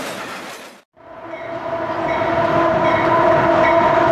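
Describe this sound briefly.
Freight cars rolling past close by, wheels clacking rhythmically over the rail joints.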